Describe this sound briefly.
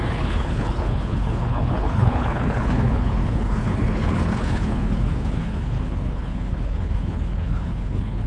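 Road and traffic noise while driving: a steady low rumble of a vehicle on the road, with other vehicles swelling past several times.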